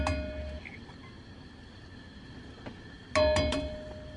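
Eggs rapped against the rim of a pan to crack them: two clusters of three or four sharp taps, about three and a half seconds apart, each leaving the pan ringing briefly.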